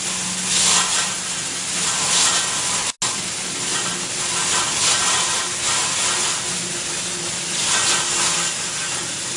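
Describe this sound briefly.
Steady sizzling hiss, like food frying in a pan, with occasional soft taps and rustles from hands rolling filled pastry sheets on a plate.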